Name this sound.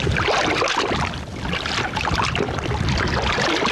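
water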